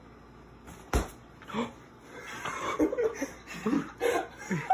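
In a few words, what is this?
boxing glove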